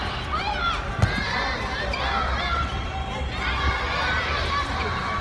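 Many high-pitched girls' voices shouting and calling out over one another, with one sharp knock about a second in.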